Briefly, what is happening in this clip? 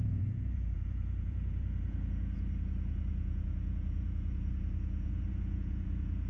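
Ford F-150 pickup's engine running while it tows a trailer loaded with ATVs slowly forward.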